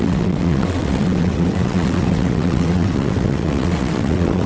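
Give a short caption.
A boat's engine running steadily under way, with wind noise on the microphone and water rushing past the hull.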